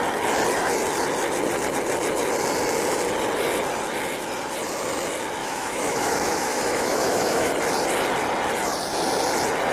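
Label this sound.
gas torch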